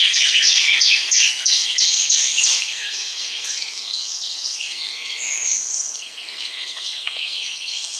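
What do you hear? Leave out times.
A dense chorus of small songbirds singing from the wetland reeds and woods, with rapid, repeated high notes overlapping.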